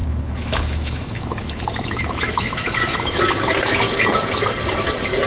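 Engine coolant dripping and trickling from a disconnected hose at the coolant after-run pump into a drain pan. It comes out only slowly because the coolant cap, still closed, holds a vacuum on the system.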